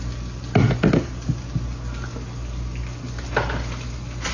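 Kitchen clatter as eggs and vanilla go into a bowl of torn bread: two sharp knocks about a second in, then a few faint clicks and a soft rustle, over a steady low hum.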